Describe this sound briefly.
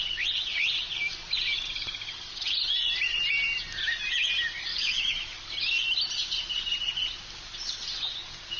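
Several birds chirping and calling at once, many quick high notes overlapping without a break.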